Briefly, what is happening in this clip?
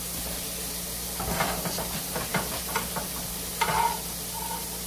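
Silicone spatulas tapping and scraping nonstick frying pans in light, irregular strokes as mushrooms are stirred, with a faint sizzle of mushrooms sautéing in butter.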